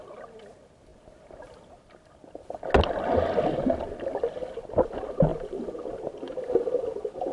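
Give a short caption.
Muffled water noise picked up by a camera held underwater.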